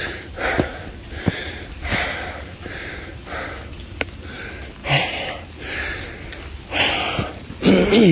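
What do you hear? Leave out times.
A man breathing hard and fast while climbing steep stairs, out of breath.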